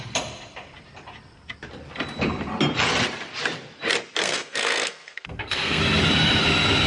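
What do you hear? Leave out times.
Metal brackets and bolts clinking and knocking as they are handled and fitted.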